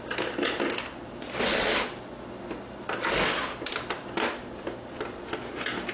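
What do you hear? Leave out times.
Screwdriver turning tight screws out of a 3M Cantata 700 tape cartridge's case: irregular clicks and taps.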